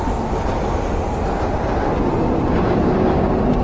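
Steady low rumbling noise of a city street, even throughout with no distinct events.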